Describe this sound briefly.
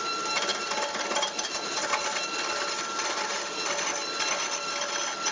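Wood lathe running while a hand-held turning tool cuts into a large spinning wooden blank: a continuous rough scraping and chattering of the chisel on the wood over a steady high whine from the machine.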